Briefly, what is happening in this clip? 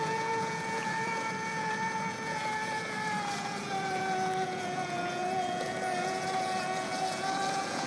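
Electric drive motor of a motorised beach wagon whining at a steady pitch.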